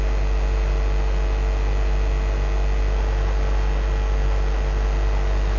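Steady low hum with a faint hiss and a thin steady higher tone, unchanging throughout.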